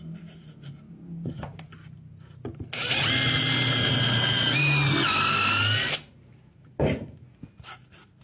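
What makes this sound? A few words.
power drill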